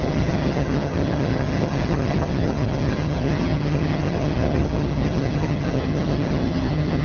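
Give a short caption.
CSX freight train of covered hopper cars rolling past, a steady, unbroken noise of the cars' wheels running on the rails.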